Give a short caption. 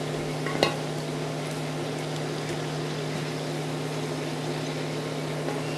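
Sunflower oil sizzling steadily around fried dough pastries in a pan, with a steady low hum underneath.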